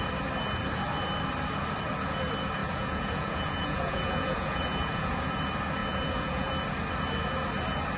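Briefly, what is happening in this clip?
Fire engine's engine running with a steady string of high beeps from a vehicle warning beeper.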